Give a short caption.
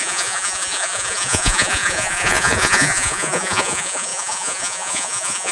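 A man drinking water straight from a freshly cut liana vine held upright.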